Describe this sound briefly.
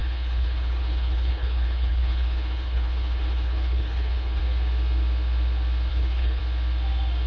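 A steady low hum with a stack of steady overtones above it, unchanging in level.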